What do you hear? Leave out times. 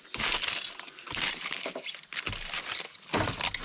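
Irregular knocks, clatter and rattles of a landing net and fishing gear being handled against a kayak as a netted fish is brought aboard.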